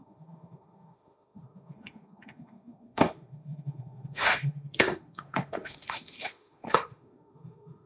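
Crinkling and crackling of wrapping and cardboard as a sealed trading-card box is opened. A run of sharp crackles and snaps starts about two and a half seconds in and ends shortly before the end.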